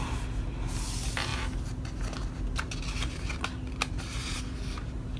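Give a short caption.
Pages of a large paperback coloring book being turned by hand: soft paper swishing and rustling, with small ticks as the pages are handled and pressed flat.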